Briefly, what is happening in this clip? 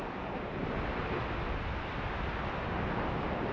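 Ocean surf breaking against rocks in a narrow rocky cove: a continuous rush of water that swells louder and eases back as the waves come in and drain away.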